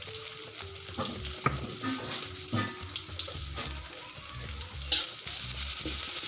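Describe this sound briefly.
Pounded garlic, dried anchovies, chilli and sliced onion sizzling as they fry in hot oil in a wok, with now and then a sharp tick or scrape of a metal spatula against the pan.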